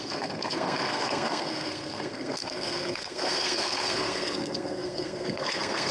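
Water splashing as a hooked black marlin thrashes and leaps at the surface, with sharp splashes in the middle and again near the end over a steady hiss.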